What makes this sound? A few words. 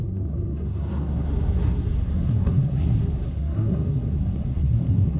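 machine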